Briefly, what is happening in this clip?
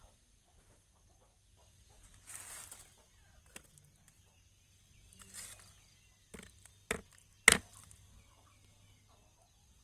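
Sparse sharp clicks and knocks, a couple of dozen spread unevenly.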